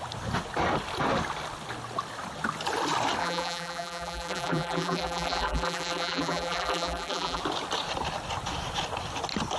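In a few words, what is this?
kayak paddle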